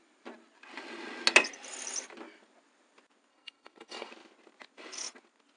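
Handling noise from work on a rooftop air conditioner: rubbing, rustling and clattering of tools and parts in short stretches, with one sharp knock about a second in.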